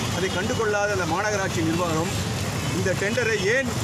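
A man speaking to reporters into press microphones, over steady low background noise from the surrounding crowd.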